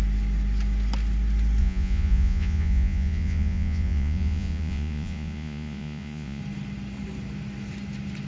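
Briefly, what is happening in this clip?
Steady cabin drone inside a Boeing 737-900 on the ground, from its engines and air system, heard through the fuselage.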